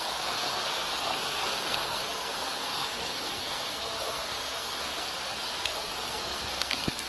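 Heavy rain pouring onto a flooded street, a steady hiss of rain and water, with a few small sharp knocks about seven seconds in.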